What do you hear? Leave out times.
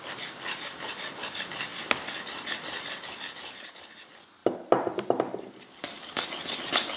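Metal wire whisk stirring dry corn-flour mix in a bowl: quick, scratchy rubbing strokes.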